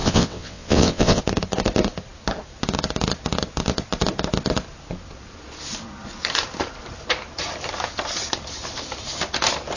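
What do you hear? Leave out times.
Long acrylic fingernails tapping and scratching on a vinyl LP record, in irregular clusters of sharp taps.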